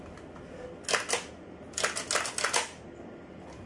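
Sharp mechanical clicks from handling a KWA AKG-74M airsoft rifle: two clicks a little after a second in, then a quick run of about five clicks a second later.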